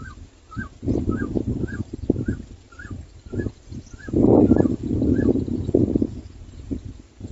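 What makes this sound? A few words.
bird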